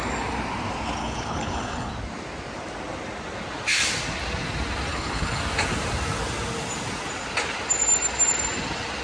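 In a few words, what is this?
traffic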